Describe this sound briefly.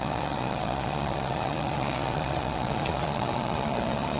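Small vertical hydraulic baler's electric motor and hydraulic pump running with a steady hum.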